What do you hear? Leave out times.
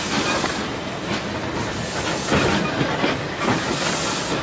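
Train 1900 heritage train carriage rolling slowly.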